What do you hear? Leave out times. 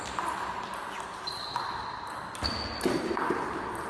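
Table tennis rally: the celluloid ball clicks sharply off the bats and the table.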